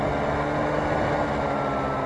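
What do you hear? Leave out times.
Snowmobile engine running while the machine is ridden, its pitch shifting with the throttle.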